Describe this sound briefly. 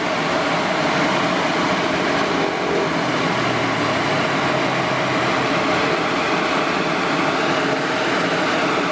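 Ceccato Aries rollover car wash running, its spinning blue brushes scrubbing a wet car: a steady, even wash of machine noise with a faint motor hum.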